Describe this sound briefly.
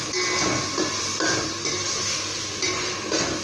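A metal spoon stirs chicken and vegetables in a stainless steel pot, clinking and scraping against the pot at irregular intervals, over a light sizzle of frying.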